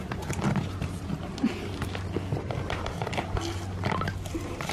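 Irregular sticky crackling and sharp clicks as hands pull at and handle a bin coated in tacky, half-cured polyurethane expanding foam, working it loose from the asphalt it has stuck to. The loudest click comes near the end.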